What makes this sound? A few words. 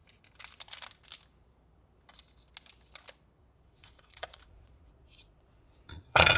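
parchment paper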